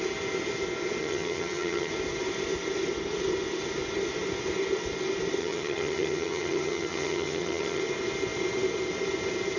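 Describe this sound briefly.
Fire-extinguisher waste-oil stove burning under forced air from a blower pipe: a steady rushing burner noise with a few steady tones on top, unchanging throughout.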